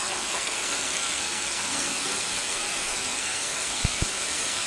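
Automatic radiator air vent hissing steadily as trapped air escapes through it, its float valve still open while the radiator fills with water. Two light knocks about four seconds in.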